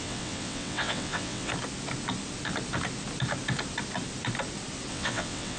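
Typing on a computer keyboard: a run of quick, irregular key clicks starting about half a second in, as text is typed into a form field.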